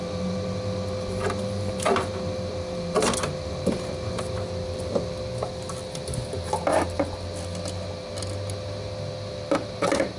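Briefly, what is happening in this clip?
Small 12-volt cooling fan inside the RC tank's hull running with a steady hum, under a lower drone that slowly wavers up and down in pitch.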